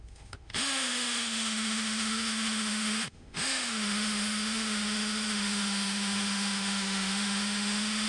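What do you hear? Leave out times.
Foster FK 38-21 21V cordless drill boring into a stone block.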